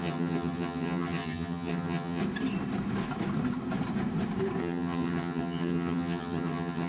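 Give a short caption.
Steam tank locomotive working hard as it passes close by.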